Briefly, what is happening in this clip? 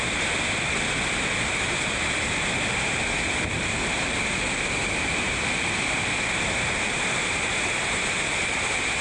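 Whitewater rapids rushing over a boulder drop: a loud, steady rush of water that does not let up.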